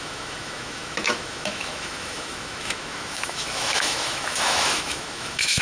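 Clear plastic deli cup and container being handled: a few light clicks, a soft rustle in the middle, and a sharp plastic knock near the end.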